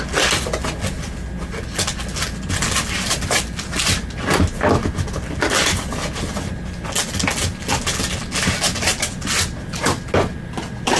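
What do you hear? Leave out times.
Topps Finest baseball card box and packs being opened and handled by hand: irregular crinkling and tearing of pack wrappers and cardboard, with scattered sharp clicks and rustles.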